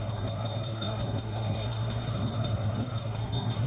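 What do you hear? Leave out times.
Steady drone of an EMD SW1500 diesel switcher's engine as the train moves slowly over a grade crossing.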